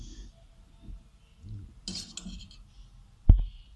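A metal spoon clinking and scraping against a glass dish as boiled rice is spooned in, with a sharp clink about two seconds in. A heavy, low thump about three and a half seconds in is the loudest sound.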